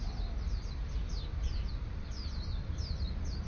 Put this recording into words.
In front of the temple, Traffic Sound, Birdsong sound, Small village, Sony PCM D50+ Soundman OKM II